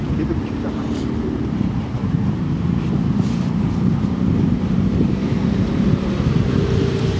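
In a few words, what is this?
traffic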